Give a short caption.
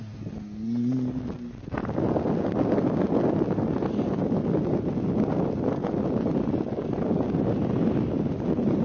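Off-road rally vehicles' engines revving hard, the pitch climbing and dropping again and again as they shift through gears.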